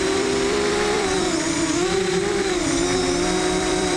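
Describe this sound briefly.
FPV racing quadcopter's electric motors and propellers whining steadily at high speed.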